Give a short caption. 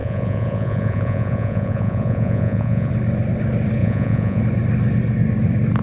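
Diesel engines of two CSX locomotives running steadily as a coal train approaches.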